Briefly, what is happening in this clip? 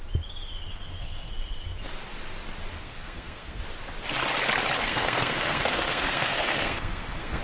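Forest trail ambience in a few cut-together takes.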